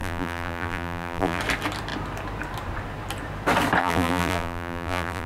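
Rustling and light clicking of packaging being handled while rummaging through a box of snacks, with a louder burst of rustling about three and a half seconds in.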